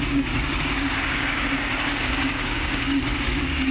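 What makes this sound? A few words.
wind noise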